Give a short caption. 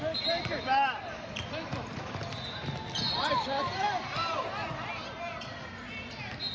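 Basketball being dribbled on a hardwood gym floor while sneakers squeak in short, repeated chirps as players run the court, with voices in the background throughout.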